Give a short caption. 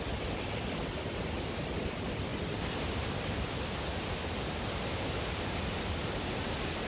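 Devil's Throat at Iguazu Falls, a massive waterfall with water plunging into its gorge in a loud, steady, unbroken rush.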